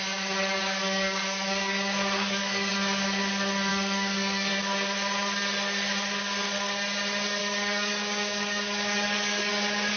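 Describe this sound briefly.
Black & Decker rotary palm sander with an 80-grit disc running steadily as it sands old clear coat off wooden bench slats.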